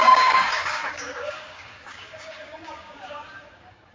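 Gym crowd cheering and shouting after a made free throw, fading out within about a second and a half to faint scattered voices in the hall.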